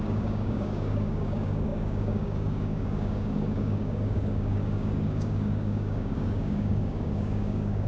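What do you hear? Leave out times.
Outboard motor of a Highfield Sport 390 inflatable boat running steadily under way, with water rushing along the hull. The motor has just had its first service, and the owner finds everything good.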